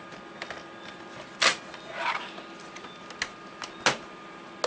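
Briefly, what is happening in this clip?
Irregular plastic clicks and knocks of an Acer Aspire E 15 laptop being handled: the battery being fitted back in, and the laptop set down and opened. A steady faint hum runs underneath.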